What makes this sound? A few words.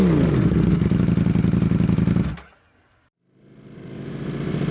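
motorcycle engine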